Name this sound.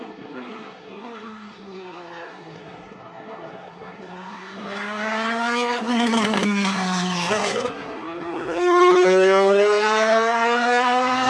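race car engine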